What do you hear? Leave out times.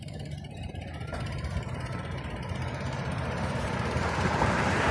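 Road traffic passing close by.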